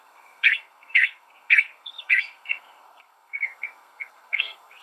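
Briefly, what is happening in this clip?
California thrasher singing.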